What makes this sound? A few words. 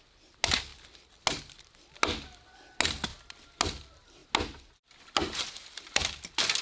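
chopping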